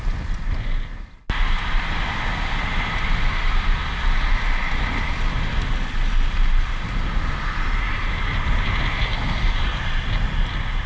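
Wind buffeting the microphone of a camera riding along on a bicycle, over steady tyre and road hiss. The sound fades out briefly about a second in and then comes back abruptly.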